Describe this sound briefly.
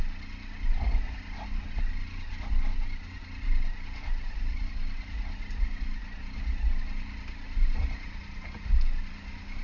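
Adventure motorcycle ridden slowly over a rough dirt trail.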